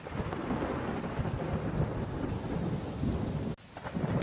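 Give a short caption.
Thunderstorm: heavy rain with deep rolling thunder.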